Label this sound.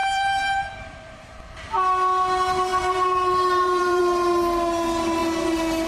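train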